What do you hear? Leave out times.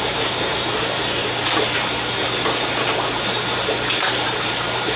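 Steady running-water noise from the aquarium setup over a low constant hum.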